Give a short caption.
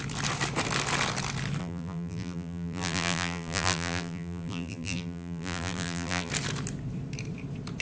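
Crinkling and rustling of gloved hands and a plastic bag as small plastic PCR tubes are handled and set into a mini centrifuge rotor, in irregular bursts.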